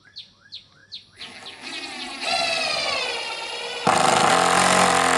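Cordless impact driver driving a wood screw through two boards. The motor whirs for a couple of seconds, its pitch dipping and rising. About four seconds in, the impact mechanism kicks in with a sudden, louder rapid hammering as the screw meets resistance and is driven home.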